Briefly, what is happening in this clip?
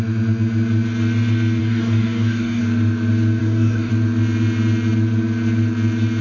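Quadcopter's electric motors and propellers whirring at a steady pitch, heard from a camera mounted on the craft while it hovers.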